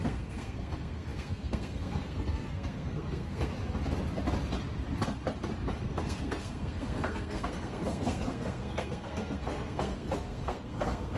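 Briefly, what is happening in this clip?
Passenger train running on the rails: a steady rumble with dense rattling and sharp clicks of wheels passing over rail joints.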